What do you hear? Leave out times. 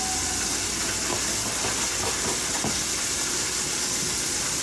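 Steady hiss of a pot of coconut milk and water heating on an electric stove, with a few light clicks as seasoning is shaken in from a plastic jar.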